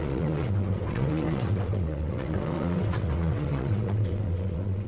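BMW E36 320i's 2.0-litre straight-six heard from inside the cabin, running steadily at light throttle as the car slows after the finish, with a few faint clicks and rattles from the car.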